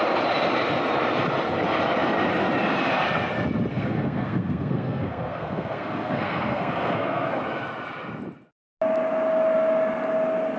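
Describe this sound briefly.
An Embraer regional jet's twin turbofan engines during the landing roll-out: loud engine roar with a whine that falls in pitch as the jet slows down the runway.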